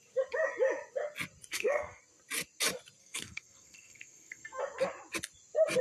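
Short bursts of yelping animal calls, each rising and falling in pitch, with a pause midway, between sharp clicks of a knife slicing the end of a sugar palm flower stalk.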